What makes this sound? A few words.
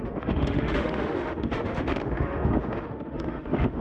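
wind noise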